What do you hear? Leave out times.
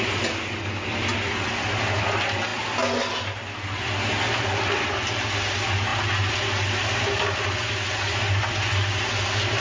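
Drum concrete mixer running with a steady low hum while a wet mix of sand, aggregate and cement sloshes and churns inside the turning drum.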